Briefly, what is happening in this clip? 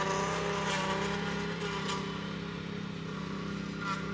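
A small petrol engine running steadily.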